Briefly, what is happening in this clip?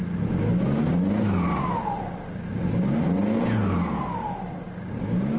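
Ford 2.2 Duratorq TDCi four-cylinder turbodiesel running with its exhaust system off.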